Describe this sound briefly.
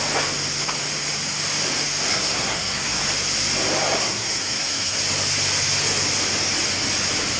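High-pressure car-wash lance spraying a dirt bike.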